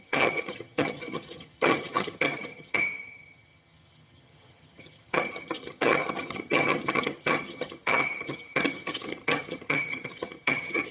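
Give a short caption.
Stone pestle grinding chilies, garlic and spices in a stone mortar (cobek and ulekan).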